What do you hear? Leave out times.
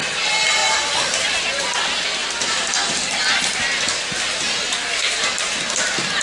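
Crowd chatter in a school gymnasium during a basketball game, a steady murmur of voices with scattered short knocks and squeaks from the court.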